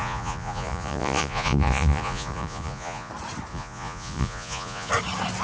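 American bully dogs panting as they play-wrestle. There is one loud low thump about one and a half seconds in.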